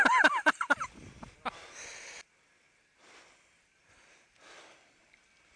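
A man laughing for about a second, in quick rising and falling bursts, followed by a short hiss that cuts off suddenly. Then come a few faint, soft breaths.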